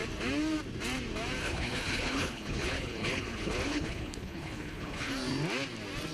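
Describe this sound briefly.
Polaris two-stroke snocross race snowmobile engine revving hard, its pitch rising and falling again and again as the throttle is worked over the bumps and jumps. A few times it is held steady at high revs, and there are several brief dips where the throttle is let off.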